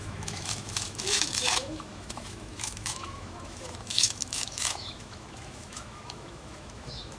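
A husked coconut being struck and worked with a short wooden stick to crack it open: a few soft, scattered knocks and crackling, scraping sounds on the shell.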